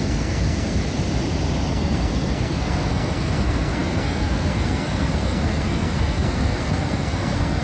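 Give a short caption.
Steady rushing of water pouring over a river weir, an even, unbroken noise heaviest in the low rumble.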